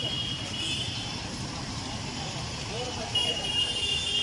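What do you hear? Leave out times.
Busy city street traffic: cars and motorcycles running and passing in a steady rumble, with several short, high-pitched horn beeps scattered throughout.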